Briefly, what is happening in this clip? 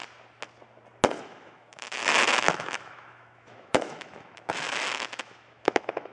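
Aerial fireworks going off one after another.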